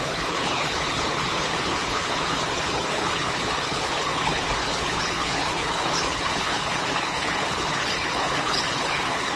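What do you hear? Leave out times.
Steady rushing of river water, with a few faint high chirps now and then.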